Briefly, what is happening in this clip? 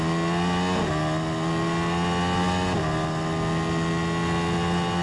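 Onboard sound of a Benetton B198 Formula One car's engine at high revs. The pitch falls under braking and climbs again under acceleration several times.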